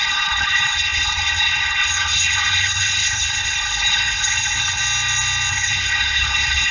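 Metal lathe spindle running with a steady high-pitched whine made of several held tones over a low hum, while a tapping drill in the tailstock chuck cuts into the end of a spinning bolt, adding a faint hiss from about two seconds in.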